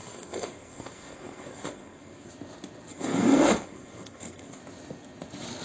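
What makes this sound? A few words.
zipper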